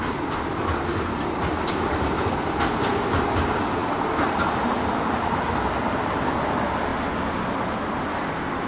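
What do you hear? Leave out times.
A city tram running along the street: a steady rumble of steel wheels on rails.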